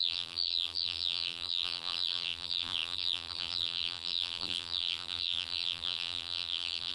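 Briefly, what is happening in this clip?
Hundreds of day-old chicks peeping together in a brooder.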